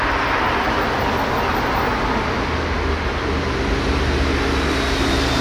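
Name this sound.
traffic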